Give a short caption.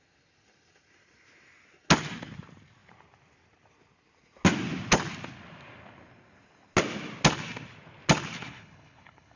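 Brothers 'Grand Jury' 5-inch aerial firework shells bursting overhead.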